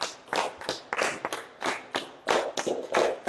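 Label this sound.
hand clapping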